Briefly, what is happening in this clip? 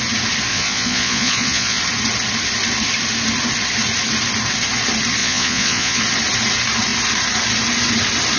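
Eggs and slices of sucuk sausage frying in a non-stick pan: a steady sizzle with fine crackling.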